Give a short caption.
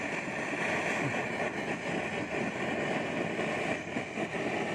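Gas melting torch burning with a steady, even rushing noise.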